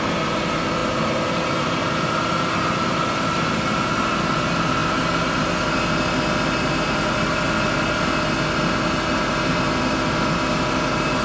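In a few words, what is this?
band saw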